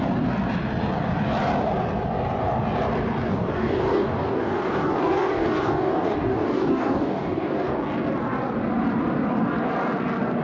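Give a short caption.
F-18 Hornet's twin jet engines running at high power as the fighter manoeuvres overhead.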